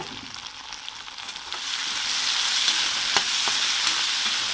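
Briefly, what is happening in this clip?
Vegetables in ketchup and soy sauce sizzling in a hot kadhai while being stirred and scraped with a perforated spatula, with a few sharp taps of the spatula on the pan.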